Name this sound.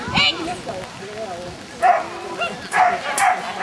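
dog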